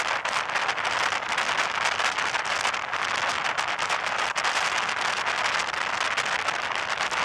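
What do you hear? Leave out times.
Steady rushing road and wind noise of a moving vehicle, with a fine crackle running through it.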